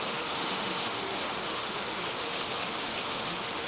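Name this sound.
rain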